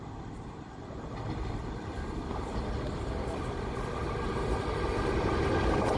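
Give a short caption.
The 18048 Vasco da Gama–Shalimar Express approaching and running through the station without stopping.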